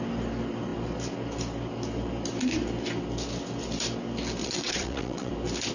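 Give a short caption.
Kitchen handling noises: scattered light clicks and knocks of utensils and food preparation.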